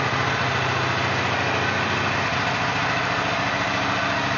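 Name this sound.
motorcycle engine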